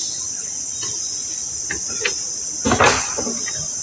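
Steady high-pitched chorus of forest insects, with a few faint ticks and one sharp knock about three seconds in, wooden poles knocking against a heavy log.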